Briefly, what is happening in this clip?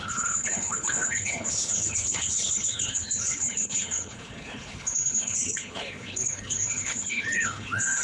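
Many caged blue-crowned hanging parrots (serindit) calling together in a dense mix of sharp chirps and gliding whistles.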